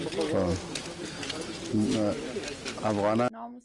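Men talking outdoors over steady background hiss, as heard in a field news recording. About three and a half seconds in, the background noise cuts off abruptly and a woman's voice takes over in a quiet room.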